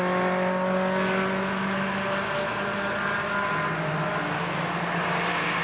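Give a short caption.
Historic rally car's engine driven hard: repeatedly revving up and dropping back through gear changes.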